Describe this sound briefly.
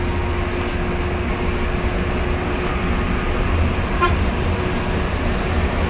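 Coach bus running on the highway, heard from inside the cabin: a steady low rumble of engine and road noise with a faint constant hum.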